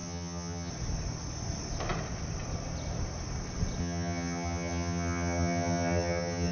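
Distant Boeing 737-300 freighter's CFM56 jet engines on final approach: a low, steady rumble that grows slightly louder as the aircraft nears, under a constant high hiss.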